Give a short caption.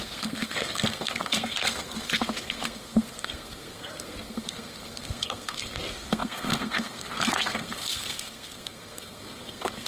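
Shallow water splashing and sloshing in irregular bursts of sharp splashes, as fish are caught by hand in drying water.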